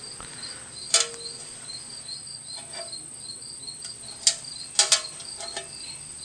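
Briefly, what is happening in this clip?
Insects chirping steadily in a regular pulsing rhythm over a constant high-pitched hum, with a few sharp clicks and taps scattered through it, the loudest sounds present.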